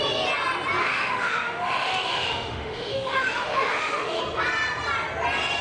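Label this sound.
children singing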